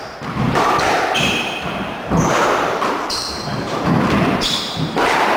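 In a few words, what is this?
squash ball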